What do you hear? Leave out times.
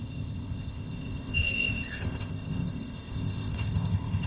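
A steady low hum.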